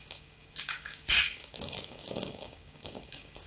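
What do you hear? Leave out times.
Dried bay leaf crackling as it burns.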